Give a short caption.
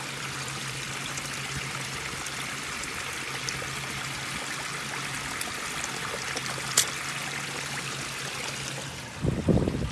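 Steady running water of a backyard koi pond, trickling and splashing continuously.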